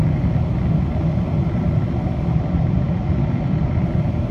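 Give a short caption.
Cabin noise inside a Boeing 777-200 on approach to land: a steady low rumble of the twin jet engines and the air rushing past the fuselage, with faint steady whining tones above it.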